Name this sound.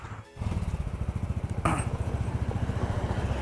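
motorcycle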